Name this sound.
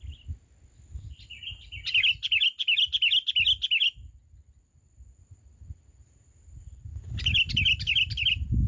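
bulbul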